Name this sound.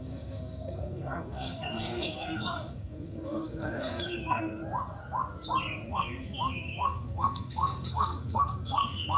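frog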